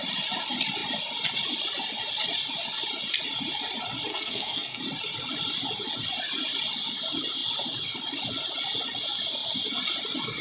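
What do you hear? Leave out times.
Factory machinery running with a steady mechanical rattle and clicking.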